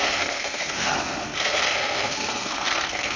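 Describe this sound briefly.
Dried cacao beans pouring down a pipe chute into a jute sack.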